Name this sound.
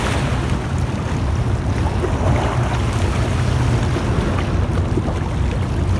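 lake waves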